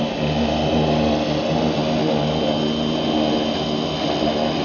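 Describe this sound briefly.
Pressure washer running steadily while its wand sprays down a muddy truck axle and frame, with a thin high whine over the motor's hum.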